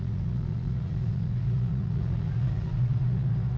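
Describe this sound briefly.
Car engine running low and steady at crawling speed.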